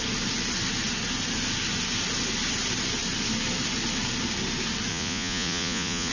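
Steady sizzling of garlic, tomato and green chilli frying in an iron kadai with fresh coriander leaves just added.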